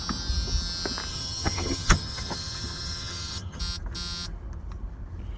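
A steady electric buzz for about four seconds, cut off and then sounding twice more in short bursts.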